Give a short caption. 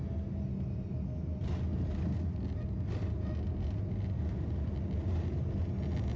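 Airliner cabin noise heard from a window seat.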